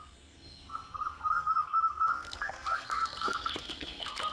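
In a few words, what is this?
cow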